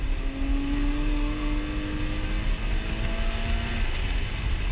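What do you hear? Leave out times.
A Porsche's flat-six engine, heard from inside the cabin, being driven hard on track. The revs climb and drop again and again as the driver works through the gears, over steady road and wind noise.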